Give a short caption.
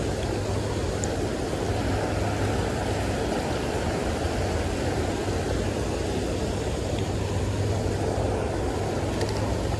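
Creek water rushing steadily over a low weir and riffles, with a low rumble that swells and fades several times.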